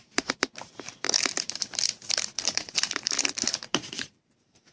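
A few light clicks, then the foil wrapper of a Panini Prizm jumbo card pack crinkling in the hand for about three seconds as it is picked up and handled, stopping about three and a half seconds in.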